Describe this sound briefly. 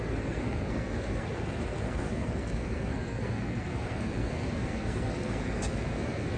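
Steady, deep rushing of churning river water in the outflow pool below a dam, even and unbroken throughout.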